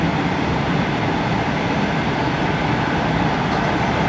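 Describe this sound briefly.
A train running at high speed, heard from the gap between two coupled rail vehicles: steady rumble and rush of wheels on rail and air.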